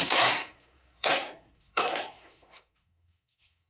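Wooden strips clattering as they are put down on a pile: three loud, sharp knocks within about two seconds.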